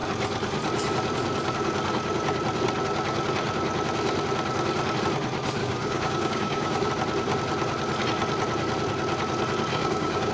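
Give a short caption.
Brother BP1530L embroidery machine stitching out a design, running steadily, with a thin high whine that dips briefly a few times.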